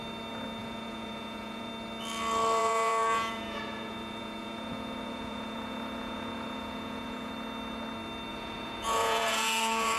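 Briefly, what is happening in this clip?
Beta key cutting machine working an FO21 Tibbe key.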